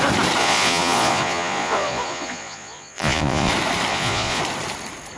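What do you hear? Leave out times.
People jumping off a rock into deep river water: three loud splashes, each dying away into water rushing and settling, the first opened by a person's shout.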